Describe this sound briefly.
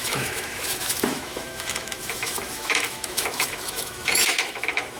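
Hand tubing cutter being worked around a copper refrigerant line, its cutting wheel scraping and clicking in short irregular strokes.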